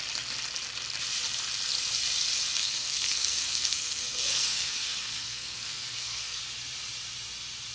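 Sofrito of onion, peppers, tomato and garlic sizzling in a hot pot as canned red beans and their liquid are poured in. The sizzling swells about a second in and eases off after about five seconds.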